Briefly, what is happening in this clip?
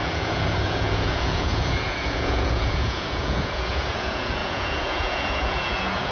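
Business jet engines heard from beside the runway during landing and rollout.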